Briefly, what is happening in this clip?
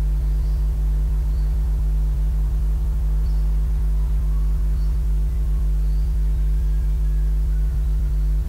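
Steady low electrical hum with a ladder of buzzing overtones, typical of mains hum picked up by the recording chain, unchanging throughout.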